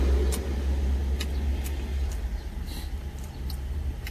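Steady low hum of a truck engine idling, heard inside the cab. Over it come scattered small clicks of eating: a wooden spoon and chopsticks against a stainless steel food container, and chewing.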